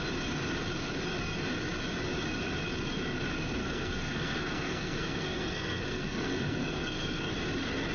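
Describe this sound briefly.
Ore train wagons rolling past at close range: a steady rumble of steel wheels on rail, with several high, steady squealing tones from the wheels.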